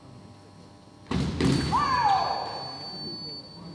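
Sabre bout action: a sudden thump about a second in, then the electric scoring box's steady high tone signalling a touch, with a fencer's shout falling in pitch over it.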